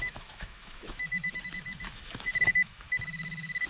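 Handheld metal-detecting pinpointer sounding a steady high-pitched tone in several stretches, a brief one first and then three longer ones, as it is probed through the loose soil of a dig hole: it is signalling more metal in the hole. Soft scraping and clicking of soil and needle litter under the gloved hand.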